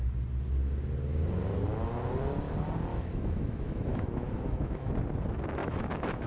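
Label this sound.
car engine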